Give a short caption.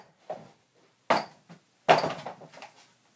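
A series of sharp wooden knocks and clatters as peeled logs are handled and one is laid across the support.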